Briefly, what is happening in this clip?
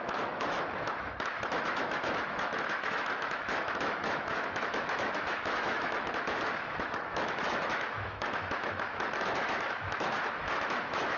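A long pagara, a Surinamese string of firecrackers, going off in an unbroken, rapid crackle of bangs.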